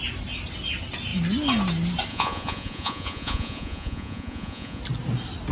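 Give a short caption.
Food sizzling on a hot teppanyaki griddle, with a metal spatula and tongs clicking and scraping irregularly against the steel plate as sliced vegetables and seafood are turned and lifted.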